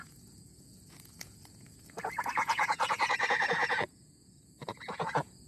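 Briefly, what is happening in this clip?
White domestic geese and ducks calling loudly in several bouts of raspy honks and quacks.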